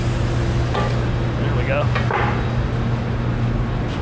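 Steady low hum of glass-studio equipment, with a few light clicks and taps of metal hand tools against the blowpipe and hot glass at the glassblower's bench.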